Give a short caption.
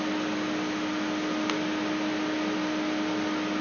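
TIG welder tacking 2.5 mm 316 stainless steel sheet.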